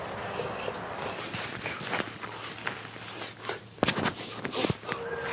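Footsteps and scattered light knocks and clicks over a steady background hiss, the sharpest knocks coming about four to four and a half seconds in.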